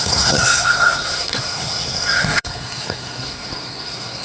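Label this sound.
rooster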